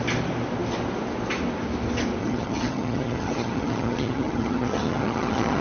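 Footsteps on a hard tiled floor, about one and a half steps a second, over a steady low hum and hiss of room noise.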